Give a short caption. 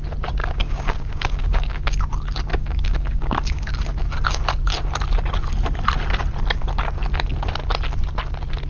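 Close-miked biting and chewing of a deep-fried glutinous rice dumpling (ham sui gok): its thin, flaky fried skin crackles, with wet, sticky chewing of the soft rice filling. A steady low hum runs underneath.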